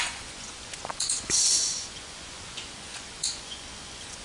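A few faint computer mouse clicks, spaced a second or two apart, from colours being picked on screen. There is a short soft hiss about one and a half seconds in.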